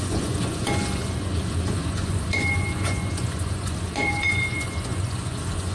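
Bracken being stir-fried with a wooden spoon in a heavy pot: a steady frying sizzle under the stirring, with four short knocks that ring briefly, about one and a half seconds apart.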